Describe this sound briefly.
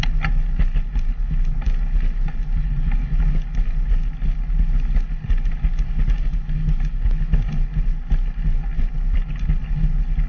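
Steady low rumble of wind buffeting the microphone and wheels rolling on a paved path while moving, with a few sharp knocks from bumps.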